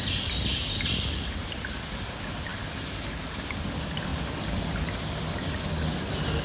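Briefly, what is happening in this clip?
Field-recording soundscape: a steady low rumble.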